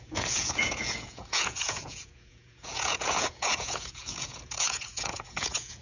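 Scissors cutting through a sheet of copier paper: a run of sharp snips with paper rustling between them, and a short pause a little over two seconds in.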